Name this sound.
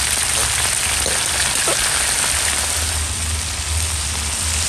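frying food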